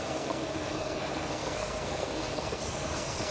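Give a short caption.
Metre-gauge train running steadily, heard from inside a carriage, with the rolling rumble and clatter of the wheels and a steady drone.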